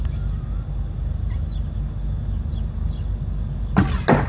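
A traditional bow shot: the string released near the end, then about a third of a second later the arrow hitting the foam block target, the louder of the two sounds.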